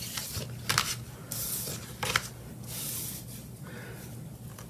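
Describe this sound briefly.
Tarot cards being gathered up and slid together on a wooden table.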